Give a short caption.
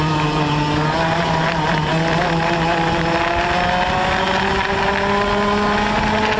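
Yamaha KT100 single-cylinder two-stroke kart engine with a Y-pipe exhaust, heard onboard at racing speed.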